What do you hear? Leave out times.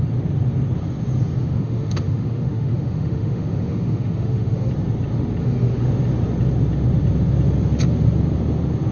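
Mazda 3 on the move: a steady low rumble of engine and road that grows gradually louder.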